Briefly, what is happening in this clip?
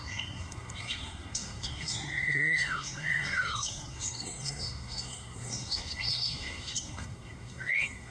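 Songbirds singing and calling.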